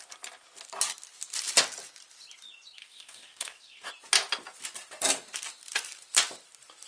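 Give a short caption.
Clear plastic sheeting crinkling and small metal engine parts clicking and clinking as a two-stroke crankshaft and crankcase halves are handled on a workbench.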